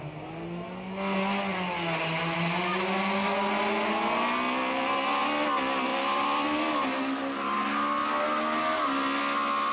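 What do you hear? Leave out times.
Honda Civic race car's four-cylinder engine revving hard on a hill climb.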